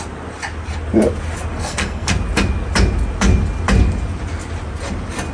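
Irregular clicks and knocks of hand tools working an exhaust clamp loose, the strongest knocks a little past the middle.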